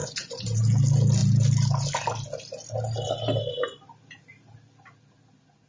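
Thick besan kadhi bubbling and plopping at the boil in a steel pan, with a low hum under it. A glass lid goes on about three to four seconds in, and the sound cuts off soon after.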